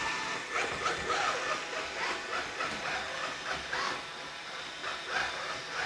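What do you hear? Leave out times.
Diunamai WD-G500 robot vacuum cleaner running: a steady hiss from its suction and brushes.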